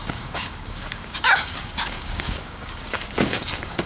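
Small Griffon Bruxellois dog giving a short bark about one and a half seconds in, amid scuffling and light knocks of paws and ball on dirt.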